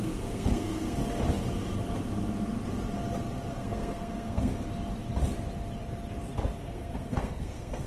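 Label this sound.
passenger train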